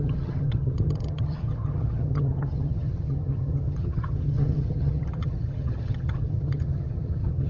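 Fishing boat's engine running with a steady low rumble, with a few faint clicks and a short hiss near the end.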